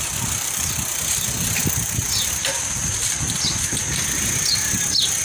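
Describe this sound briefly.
Wind rumbling on the microphone during an outdoor ride, with a steady high-pitched whine and a few short high chirps and clicks over it.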